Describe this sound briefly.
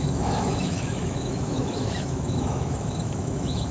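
Steady low outdoor rumble, like wind on the microphone.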